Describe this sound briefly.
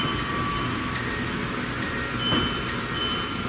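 Metal tube wind chime ringing faintly.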